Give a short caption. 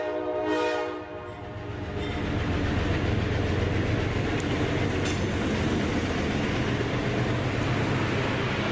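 Diesel freight locomotive, the lead GP9, sounding its air horn in three long blasts as it approaches, with the engine rumbling in the gaps.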